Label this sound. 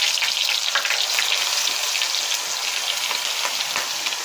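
frying food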